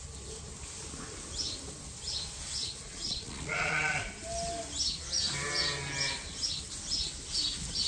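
Hungry ewes bleating at a hay feeder: two long bleats, about three and a half and five and a half seconds in. A bird chirps quickly and repeatedly in the background.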